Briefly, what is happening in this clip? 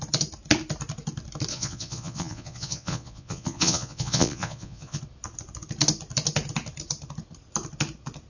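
Typing on a Logitech K580 slim membrane keyboard.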